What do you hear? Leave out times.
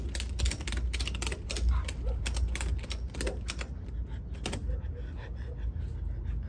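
Husky endless-loop ratchet tie-down strap being tightened.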